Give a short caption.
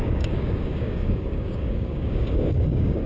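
Steady wind rushing over a camera microphone on a moving bicycle, with road noise underneath.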